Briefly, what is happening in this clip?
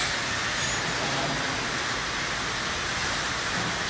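Steady, even background noise with faint scattered voices.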